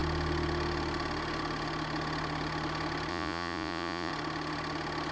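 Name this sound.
film projector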